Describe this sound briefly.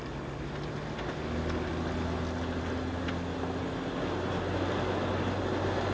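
Vehicle engine running with road noise while driving, heard from the moving vehicle.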